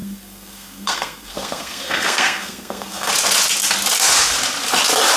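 Hands working with food and utensils at a kitchen counter: a run of irregular rustling and scraping noises, loudest about four and five seconds in, over a faint steady hum.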